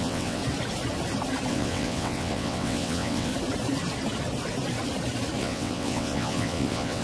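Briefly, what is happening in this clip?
Valley stream flowing steadily: a continuous rush and trickle of water, with a bubbling sound likened to rolling marbles.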